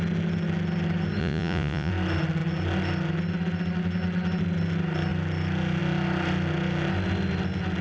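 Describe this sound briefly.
Quadcopter's electric motors and propellers whining steadily in flight, heard from the onboard camera.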